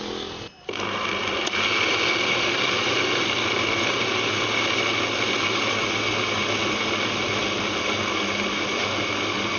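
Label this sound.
blender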